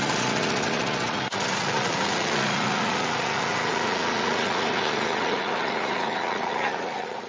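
Pramac PMi 2000 inverter generator's small gasoline engine running steadily just after its first start, then fading out near the end.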